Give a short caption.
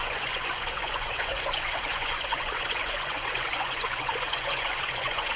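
Shallow mountain stream babbling and trickling over rocks, a steady rush of running water recorded through a homemade binaural microphone.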